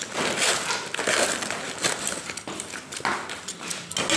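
Plastic wrap and taped cardboard parcel packaging rustling and crinkling as it is cut and pulled open, with a few sharp crackles, the loudest near the end.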